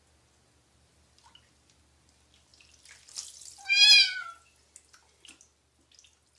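A kitten gives one short, high, wavering meow about three and a half seconds in. It is preceded by a light splash of water, with a few faint drips around it.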